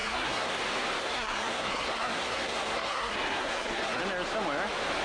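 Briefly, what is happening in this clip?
Steady rush of water running through fish hatchery raceways.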